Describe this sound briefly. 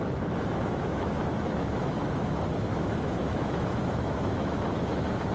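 A vehicle driving at a steady speed: a constant mix of engine hum and road noise with no change in pitch.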